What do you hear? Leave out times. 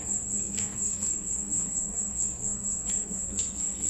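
A cricket chirping in a high, fast-pulsing trill that never lets up, over a low steady hum. Faint soft clicks come from fingers mixing rice on a plate and from chewing.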